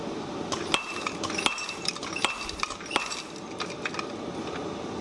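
Steel tongs and a hot copper-nickel billet clinking on an anvil face as the billet is positioned. Four sharper clinks come a little under a second apart, each with a brief ring, with lighter taps between; they stop about four seconds in.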